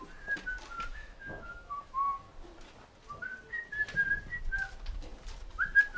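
A person whistling a tune in short, clear notes that step up and down, with a short pause about halfway through. Faint clicks and knocks sound alongside.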